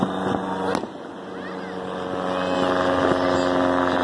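Steady drone of a small single-engine propeller plane flying overhead, its pitch rising slightly after the middle. Two sharp clicks cut in, about a second in and near the end.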